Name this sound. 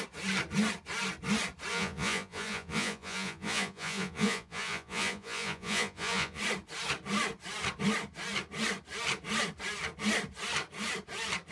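handsaw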